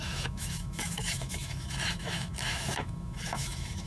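Edges of a card-stock panel being inked: a small round ink applicator rubbed and scraped along the paper edge in a run of short strokes, with a sharp click about three seconds in and a smaller one just after.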